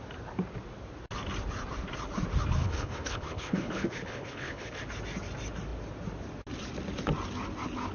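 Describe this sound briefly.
A cleaver blade scraping across the skin of a raw pig's head in rapid repeated strokes, with the sound breaking off and resuming several times.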